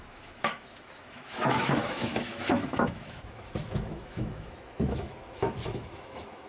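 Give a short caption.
Hammer driving nails into wooden wall boards: sharp strikes in quick runs with pauses between them.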